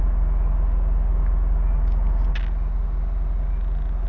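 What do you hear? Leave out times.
Steady in-cabin drone of a Mercedes-Benz SLK driving at speed: low engine hum under an even rush of road and wind noise.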